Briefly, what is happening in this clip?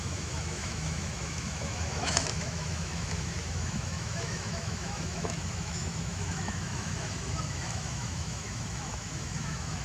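Steady outdoor background noise: a low rumble under a high, even hiss.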